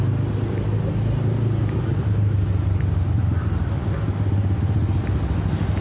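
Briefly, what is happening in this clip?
Steady low rumble of road traffic passing along a city street.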